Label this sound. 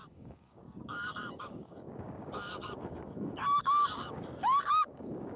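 goose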